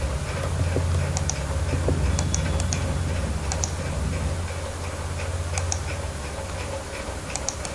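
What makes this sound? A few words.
computer mouse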